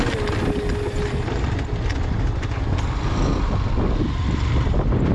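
Motorcycle riding over a loose, stony gravel track: a steady engine and road rumble, with the crunch and rattle of tyres on stones.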